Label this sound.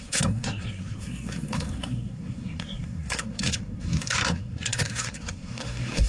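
splash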